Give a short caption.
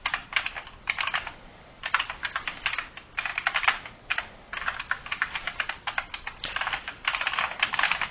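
Typing on a computer keyboard: runs of rapid key clicks in bursts, with short pauses between them.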